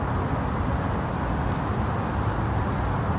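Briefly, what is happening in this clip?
Wind blowing steadily: an even, deep rush with little high hiss.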